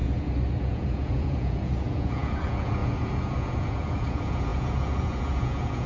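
Truck-mounted crane's diesel engine running steadily as it holds and swings a steel beam, with a faint higher whine joining about two seconds in.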